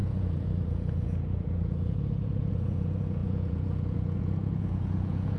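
Yamaha XSR900's inline-three engine running at low, steady revs while the bike rolls slowly.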